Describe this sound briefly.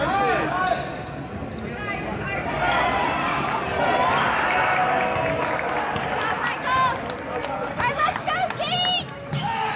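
Basketball game on a hardwood gym court: the ball dribbling, sneakers squeaking, and voices of players and spectators calling out, with the echo of a large hall.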